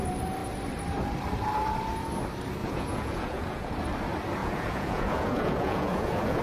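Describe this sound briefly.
Go-kart engine running on track.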